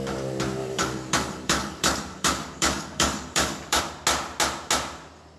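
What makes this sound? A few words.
hammer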